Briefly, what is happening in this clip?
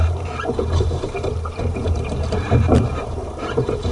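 Single sculling boat being rowed: oars working in their gates, with short knocks, and water running along the hull in an uneven, surging noise.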